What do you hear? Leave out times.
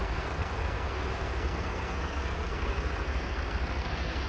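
Diesel engines of several farm tractors running at low speed as they drive slowly past one after another, a steady low engine rumble.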